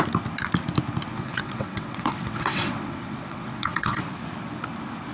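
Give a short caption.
Computer keyboard being typed on as a terminal command is entered.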